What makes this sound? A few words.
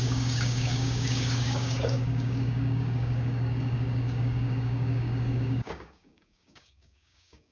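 sink water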